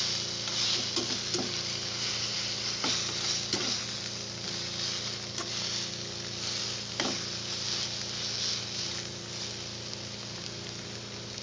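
Beaten eggs with chopped onion, tomato and chili sizzling in a frying pan, stirred and scraped with a metal slotted spatula, with a few sharp clicks of the spatula against the pan. The sizzle eases slightly toward the end.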